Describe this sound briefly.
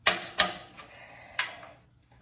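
Hand ratchet wrench clicking in short runs and clinking on metal as a front sway bar bolt is run down.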